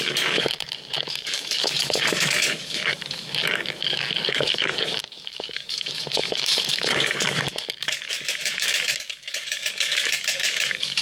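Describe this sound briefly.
Irregular crunching and crinkling rustle of a player on the move: footsteps on dry grass and dirt, and gear and clothing brushing close to the head-mounted camera.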